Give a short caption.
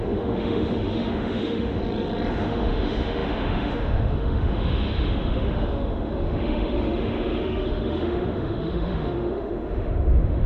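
The twelve 10 cc OS model engines of a large RC Dornier Do X flying boat droning together in flight, the pitch wavering slightly as the model passes.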